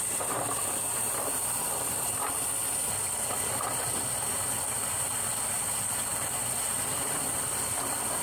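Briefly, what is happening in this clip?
Kitchen tap running into a stainless steel sink.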